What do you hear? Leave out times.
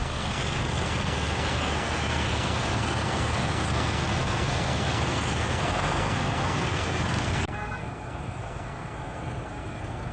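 Heavy truck diesel engine running steadily.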